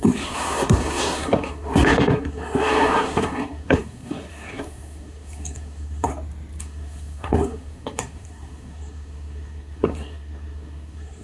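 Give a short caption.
Cardboard laptop packaging being handled: a flap lifted and the box slid and lifted, making a string of short knocks, taps and scrapes.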